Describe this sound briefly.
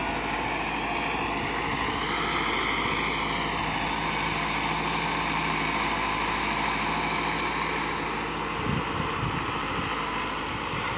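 Massey Ferguson 385 tractor's four-cylinder diesel engine running steadily under load as it pulls a rotavator through the soil.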